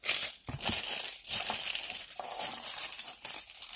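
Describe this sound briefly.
Clear plastic packaging bag crinkling and rustling as it is handled and pulled open, in irregular crackles with short pauses.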